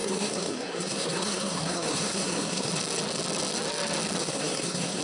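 Turbocharged Subaru Forester's flat-four engine running as it drives a rough dirt trail, its pitch rising and falling again and again with the throttle, over a steady rush of wind and road noise at the roof-mounted camera.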